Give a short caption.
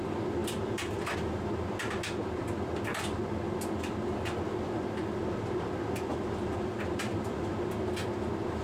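Hoover Link X Care condenser tumble dryer running mid-way through its Lingerie cycle: a steady hum of motor, fan and turning drum.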